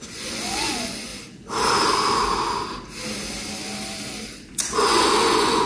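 Wim Hof-method power breathing: a man taking deep, rhythmic breaths in and out through the mouth, about one full breath every three seconds, each a rush of air. One short click about four and a half seconds in.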